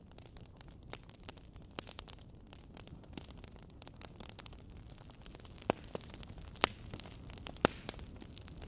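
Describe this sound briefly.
Wood fire crackling: irregular sharp pops and snaps over a soft steady hiss.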